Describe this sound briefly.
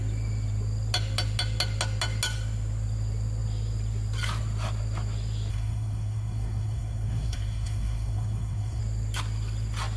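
Steady high drone of insects.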